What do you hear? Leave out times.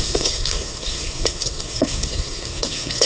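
A metal spoon stirring and scraping dry fish, onions and curry leaves in a metal pan over a wood fire, with irregular clicks of the spoon against the pan over a steady frying sizzle.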